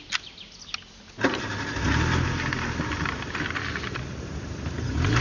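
A few light clicks as the toy limousine's doors are snapped shut. About one and a half seconds in, a car engine sound starts suddenly and runs on loudly, revving up near the end.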